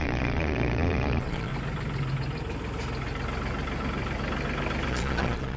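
An engine idling steadily, a low even hum that drops a little in level about a second in.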